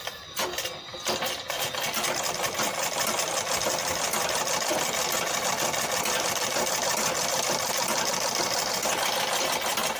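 Domestic sewing machine stitching a seam. A few separate clicks at first, then rapid, even needle-and-feed ticking that runs steadily and stops abruptly near the end.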